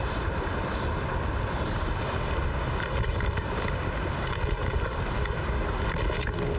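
Wind buffeting the microphone: a steady, loud low rumble with a rushing hiss over it.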